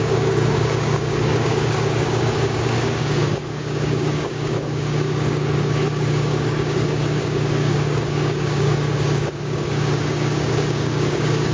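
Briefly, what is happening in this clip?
Tow boat's engine running steadily at speed, heard from on board, with the rush of its wake underneath.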